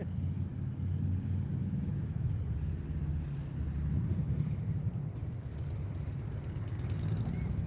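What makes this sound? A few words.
rumble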